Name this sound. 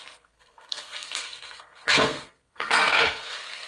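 plastic bag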